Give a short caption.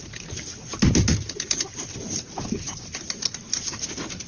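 Small hand ratchet clicking in quick runs as the brake caliper bolts are wound in, with light metallic knocks of tools and parts and a few dull knocks.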